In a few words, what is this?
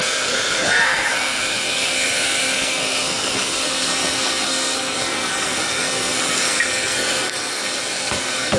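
hair dryer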